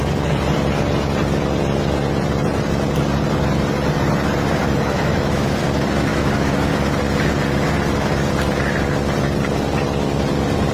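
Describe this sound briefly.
Heavy diesel engine running steadily at constant speed: a low, even hum with a fast pulse.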